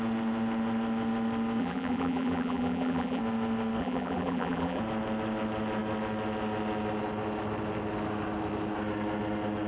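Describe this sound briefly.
An engine running.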